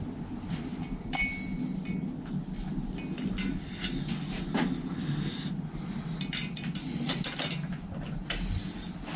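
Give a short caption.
Irregular metallic clicks, clinks and light knocks of small tools and bicycle parts being handled during cable work on a bike in a repair stand, a few of them ringing briefly.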